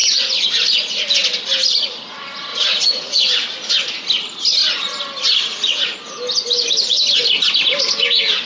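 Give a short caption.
Several songbirds singing together.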